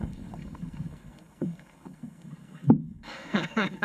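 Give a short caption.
Wind rumbling over the microphone on a kayak at sea, with scattered knocks.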